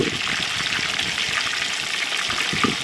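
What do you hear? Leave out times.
Whole tilapia deep-frying in hot oil in a steel cowboy wok.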